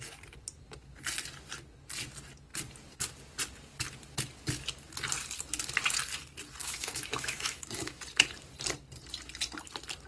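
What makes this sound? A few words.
slime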